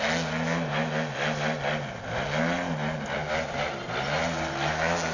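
Radio-controlled aerobatic model airplane's engine and propeller running while the plane hangs nose-up in a hover. Its pitch rises and falls every second or so as the throttle is worked to hold the hover.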